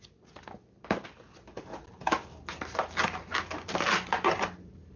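Paper and card rustling with light taps and crinkles as a boxed tarot deck and its guidebook are handled and opened: a single click about a second in, then a busy run of irregular rustles that dies away near the end.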